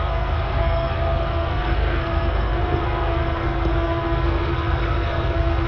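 Diesel locomotives hauling a loaded coal train up a mountain grade, heard at a distance: a steady drone with a few held, slightly wavering tones from the engines working hard under load.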